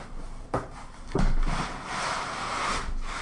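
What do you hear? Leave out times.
A cardboard shipping carton being unpacked: cardboard and foam packing inserts scrape and rub as a boxed set of cards is worked out of them.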